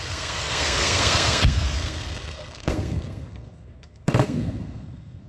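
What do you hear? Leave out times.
Aerial firework shells bursting.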